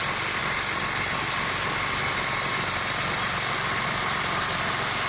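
Single-cylinder lawn mower engine running a homemade outboard motor, holding a steady speed.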